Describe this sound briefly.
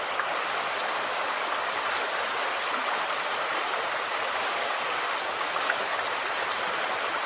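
Steady rush of a stream's running water, an even hiss that does not change.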